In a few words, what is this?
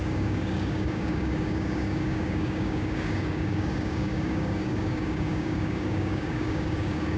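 background rumble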